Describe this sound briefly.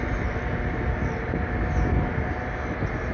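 Airbus A300 twin-engine jet airliner rolling out on the runway just after touchdown: a steady, distant rumble of the jet engines, with faint steady tones riding on it.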